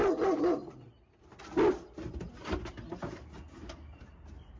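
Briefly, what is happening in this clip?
Rottweiler barking.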